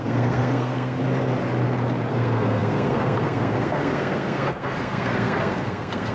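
Rushing wind of a swirling dust storm, with a low steady hum underneath for the first few seconds.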